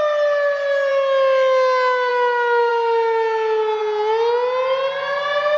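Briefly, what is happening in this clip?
Federal Signal 2001-DC outdoor warning siren sounding the attack signal.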